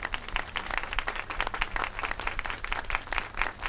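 Audience applauding, many hands clapping in a dense, irregular patter.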